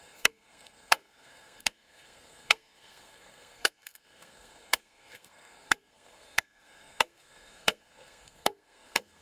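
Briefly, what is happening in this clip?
Machete chopping a notch into a felled log.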